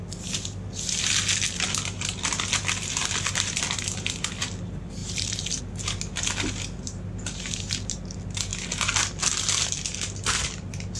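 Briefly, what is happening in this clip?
Crinkling of plastic candy wrappers being unwrapped by gloved hands, in several bursts.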